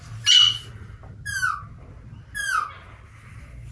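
A bird calling three times: a loud, harsh call about half a second in, then two shorter calls that fall in pitch, about a second apart.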